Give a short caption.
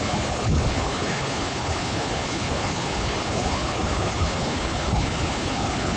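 Wave pool waves rushing in and washing over the shallow pool edge: a steady rush of water with a few brief louder splashes.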